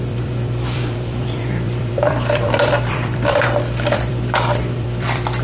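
Light clicks and soft knocks, starting about two seconds in and coming every half second or so, as a wire pressure-cooker trivet and pieces of cooked butternut squash are set down on a plastic cutting board, over a steady low hum.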